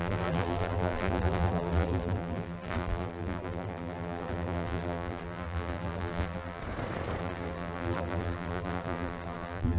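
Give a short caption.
Low steady drone of the ferry's engines.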